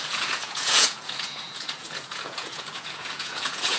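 Christmas wrapping paper rustling and tearing as gifts are unwrapped, with one louder rip about a second in.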